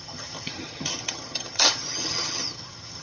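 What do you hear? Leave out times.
Scissors snipping a yarn end.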